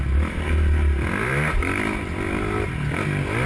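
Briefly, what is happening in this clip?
Motocross bike engine heard close up from an onboard GoPro, its revs rising and falling again and again as the bike accelerates, shifts and slows around a dirt track.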